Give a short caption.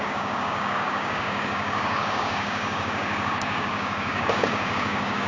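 Distant EMD-powered diesel locomotive approaching, its engine a steady low drone with a faint even pulsing.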